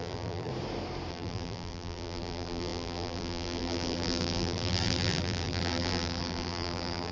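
Street traffic at an intersection: a steady rumble of car engines and tyres, swelling to a louder hiss of tyres about four and a half seconds in as a car passes close.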